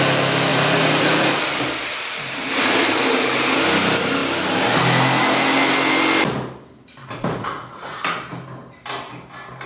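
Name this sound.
jigsaw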